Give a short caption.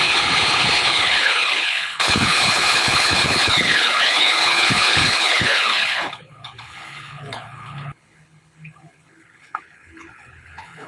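Drill press spinning a cylinder boring tool in a motorcycle cylinder bore, in two runs.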